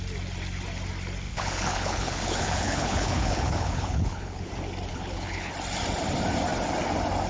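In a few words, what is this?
sea waves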